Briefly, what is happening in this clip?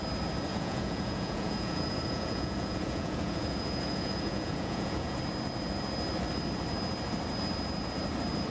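Helicopter's engine and rotors running steadily in cruising flight, heard inside the passenger cabin: a loud, unbroken din with a thin high whine over it.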